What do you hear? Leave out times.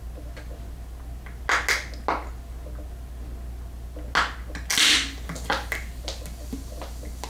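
Aluminium beer can being opened one-handed: a string of sharp, irregular clicks and scrapes as the fingers of the hand holding the can pry at its pull tab.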